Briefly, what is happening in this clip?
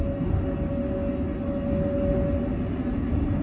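New York subway train running at speed, heard from inside an R142A car: a steady rumble with a faint motor whine that slowly falls in pitch.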